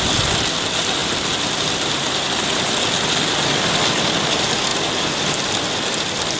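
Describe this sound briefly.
Very heavy rain pouring down steadily, a dense hiss of rain on surfaces heard through an open window.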